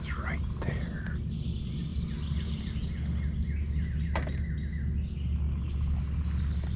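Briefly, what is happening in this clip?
Songbirds singing and chirping in woodland.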